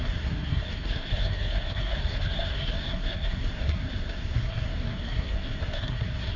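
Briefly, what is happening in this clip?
Wind rushing over the camera microphone, with the Yamaha XTZ 250 Lander's single-cylinder engine running steadily at a highway cruise of about 90 km/h.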